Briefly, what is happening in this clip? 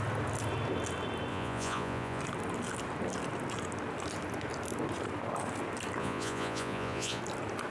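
Close-up chewing of a mouthful of rice and curry: a steady run of small wet clicks, crunches and smacks.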